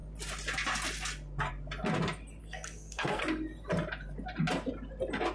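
JCB 3DX backhoe loader at work: its diesel engine runs steadily while the bucket empties a load of soil into a tipper truck's steel bed and swings back to dig. Irregular clattering knocks from earth, stones and the bucket come about eight times, loudest about one and a half and two and a half seconds in.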